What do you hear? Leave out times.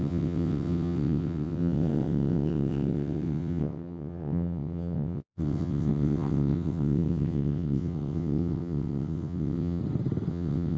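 Speedway motorcycles' 500cc single-cylinder methanol engines running loudly.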